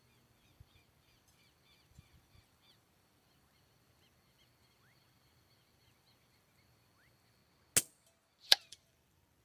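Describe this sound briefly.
.22 LR bolt-action rifle firing.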